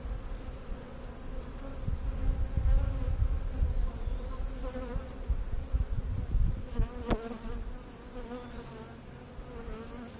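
Honeybees buzzing steadily in a swarm-like hum around an open nuc box. Two sharp knocks a little over six and a half seconds in, the second louder.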